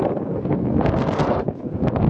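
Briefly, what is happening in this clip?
Wind buffeting the microphone: a continuous gusty rumble that rises and falls.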